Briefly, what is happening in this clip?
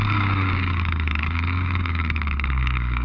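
Lambretta cut-down scooter's two-stroke RB20 engine running at speed.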